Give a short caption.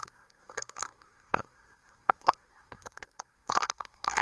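Seawater sloshing and splashing close by, with many irregular sharp splats and slaps over a faint steady wash.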